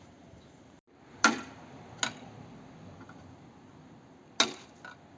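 A few sharp, separate knocks at uneven intervals: a loud one about a second in, a lighter one shortly after, another loud one near the end, then a faint one.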